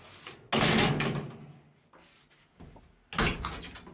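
The metal landing door of an old ZUD elevator is worked by hand. There is a loud clunk about a second in as the door is opened, a short high squeak near three seconds, then a cluster of bangs and rattles as the doors shut.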